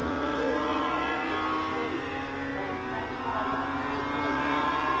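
Engines of several small RX150 rallycross buggies racing at high revs, their notes overlapping and shifting in pitch. One car's note drops sharply as it passes right at the start.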